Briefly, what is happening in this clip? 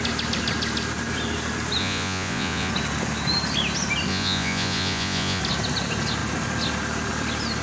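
A tractor engine running steadily as a low hum, with many birds chirping and trilling over it.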